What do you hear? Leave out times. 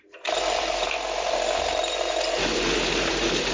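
Vibratory tumbler running with a loud, steady rattling rush of media and steel parts over a low motor hum, polishing the jack hammer's steel bits.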